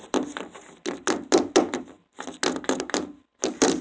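Handling noise on the camera's microphone: a dense run of loud scratches, rubs and taps as the camera is gripped and swung about, broken by two short gaps.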